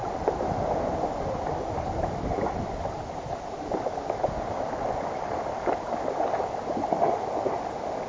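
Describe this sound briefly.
Sea water lapping and splashing against a plastic kayak hull as it is paddled along, with irregular small splashes from the paddle strokes. The sound is muffled, most of it low and dull.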